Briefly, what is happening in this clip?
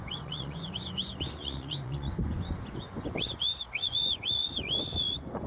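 Northern mockingbird singing.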